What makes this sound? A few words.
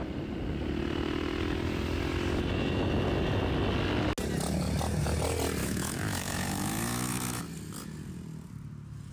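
motorcycle engine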